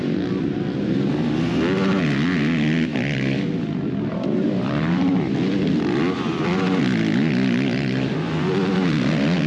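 Racing ATV engines revving up and down over and over, more than one engine running at once.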